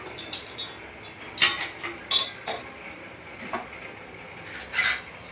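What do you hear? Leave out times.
Scattered light clinks and clatters of metal utensils being handled, about eight separate knocks with brief ringing.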